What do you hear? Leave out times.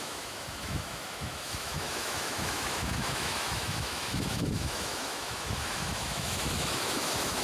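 Ocean surf washing on the beach with wind gusting on the microphone.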